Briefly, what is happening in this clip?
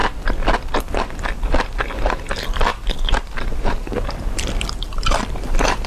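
A person chewing and crunching crispy, batter-coated fried food close to the microphone.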